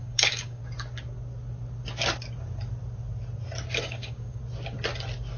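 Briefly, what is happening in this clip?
Handling of small objects: a few short, separate clicks and rustles.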